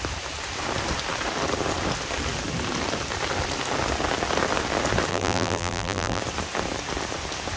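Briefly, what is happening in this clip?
Heavy monsoon rain falling steadily on an umbrella.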